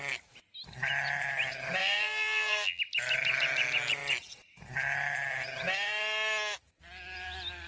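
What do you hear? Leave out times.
A series of animal calls: several long, loud, pitched cries that rise and fall.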